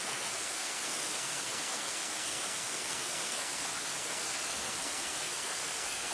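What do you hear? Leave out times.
Tall waterfall falling down a cliff face and spilling over rock: a steady, unchanging rush of falling water with a bright hiss.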